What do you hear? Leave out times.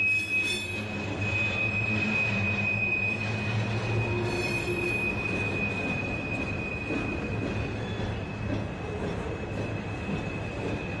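Freight car wheels squealing against the rail as the train rolls through a curve: a steady high-pitched squeal throughout.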